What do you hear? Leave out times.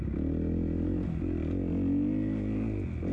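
Enduro dirt bike engine heard from on board the bike, revving up and down continually as it is ridden over rough off-road ground.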